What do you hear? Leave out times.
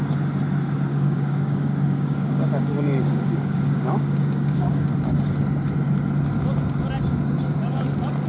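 Steady low hum over outdoor crowd ambience with faint voices.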